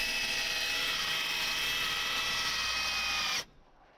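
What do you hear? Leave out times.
Cordless drill spinning a backing pad with an 80-grit sanding disc against an alloy wheel rim, sanding out kerb damage. The motor whines in three long runs with short pauses between, plus a brief blip of the trigger in the first pause; its pitch wavers as the disc is pressed to the rim.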